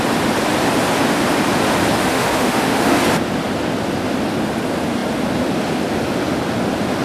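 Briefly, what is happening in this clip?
Steady rush of ocean surf and whitewater.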